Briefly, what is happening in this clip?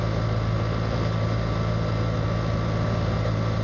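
BMW F800R's parallel-twin engine running under way.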